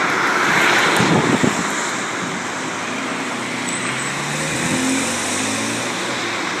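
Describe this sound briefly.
Road traffic running past.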